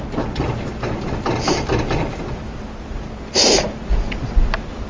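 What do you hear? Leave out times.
Kitchen handling noises: scattered light clicks, taps and scrapes.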